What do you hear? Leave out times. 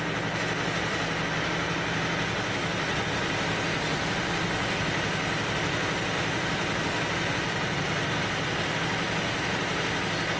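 Aerosol spray can hissing in one long continuous spray onto a motorcycle's front sprocket and drive chain, cleaning off grime, over a steady low hum.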